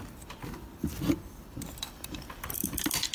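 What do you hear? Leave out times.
Hand tools being handled at a mosaic workbench.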